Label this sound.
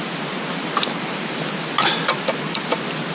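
screw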